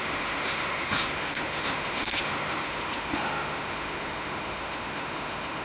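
Fingers handling small pieces of punched cardstock on a tabletop: a few short, crisp paper clicks and rustles, the sharpest about a second and a half and two seconds in, over faint steady room hiss.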